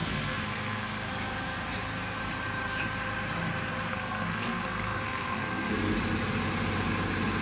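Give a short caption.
Industrial quilting line's automatic panel cutter running: steady electric-motor whine over mechanical running noise.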